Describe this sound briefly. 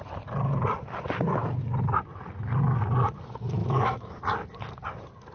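German Shorthaired Pointer growling and grunting in play close to the microphone as it mouths a rope toy.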